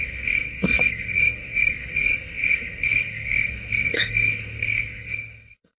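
Cricket chirping faintly, evenly spaced chirps about two a second, with a couple of soft clicks; it cuts off suddenly near the end.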